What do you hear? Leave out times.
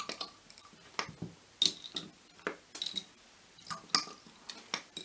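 Scattered light clinks and taps of small laboratory glassware, a dozen or so irregular ticks, some ringing briefly, as a plastic dropper pipette is worked against a graduated cylinder and a small glass flask.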